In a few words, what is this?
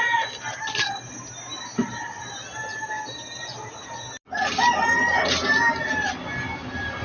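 chicken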